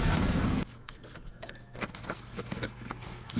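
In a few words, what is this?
screwdriver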